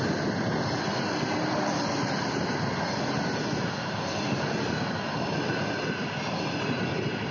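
Passenger train passing close by at speed: a TEP70BS diesel locomotive going by at first, then a long run of passenger coaches, with a loud, steady rush of wheels on rails.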